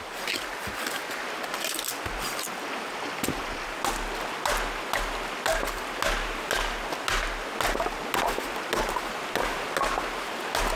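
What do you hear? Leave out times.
Firewood being split into kindling with a knife.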